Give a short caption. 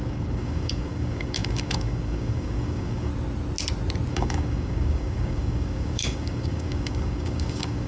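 Clear soap bar being cut with a snap-off utility knife blade: scattered light clicks and crackles as slivers come away.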